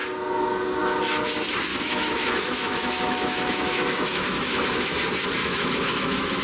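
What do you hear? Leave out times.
Power sander working over the filler-patched body panel of a car.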